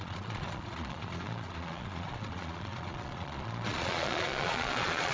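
Drag racing car engine running low and uneven at first. About three and a half seconds in it abruptly becomes much louder as a car goes to full throttle.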